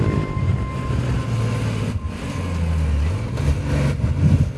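Off-road vehicle engine running hard while driving on desert sand, its pitch dropping about three seconds in and then rising again.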